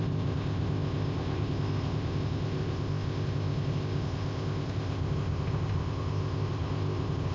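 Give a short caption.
Steady engine drone of an aircraft in flight, heard from inside the cabin, holding one low pitch.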